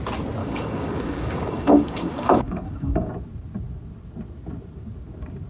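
Two sharp knocks on a small fishing boat, about half a second apart, over the steady low noise of wind and sea. They are followed by a few faint clicks as the angler handles the bait basket and line at the gunwale.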